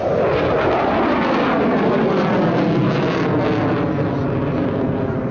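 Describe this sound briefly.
Dassault Rafale fighter's twin Snecma M88 turbofans in afterburner.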